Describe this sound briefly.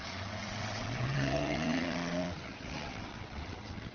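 Classic car engines running at low revs.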